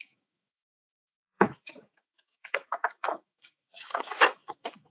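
A soft knock about one and a half seconds in, then a scatter of short clicks and rustles near the end.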